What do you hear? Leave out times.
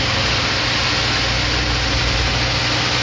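Steady hum of an electric motor running, with an even hiss over it.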